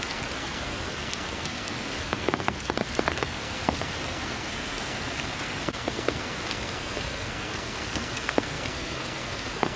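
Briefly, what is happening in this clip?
Steady rain falling on rainforest leaves and stone.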